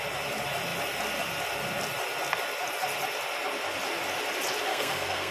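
Milling machine running, its drill bit cutting into a steel ball hammer head under oil: a steady mechanical whir with a few faint ticks about halfway through.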